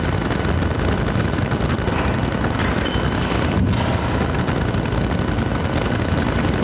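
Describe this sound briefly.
Steady low rumble and hiss of background room noise, with no distinct events.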